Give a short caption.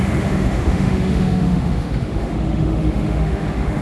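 Road traffic on a village street: vehicle engines, a truck among them, humming as they pass.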